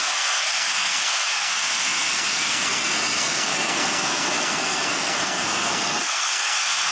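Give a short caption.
A wide waterfall's steady, loud rush of falling water.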